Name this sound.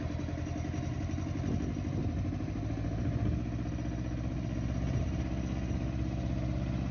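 tractor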